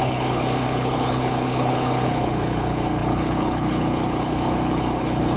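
Westinghouse WGen3600DF open-frame generator's single-cylinder engine running steadily; about two seconds in its note shifts as the microwave load comes on and the engine settles into working under it.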